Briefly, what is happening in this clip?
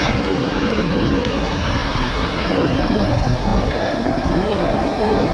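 Wind buffeting the microphone over the wash of surf breaking on a rocky shoreline: a steady rushing noise with no pauses.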